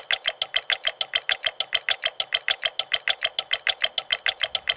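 Rapid, evenly spaced ticking, about seven crisp ticks a second, like a fast clock or timer.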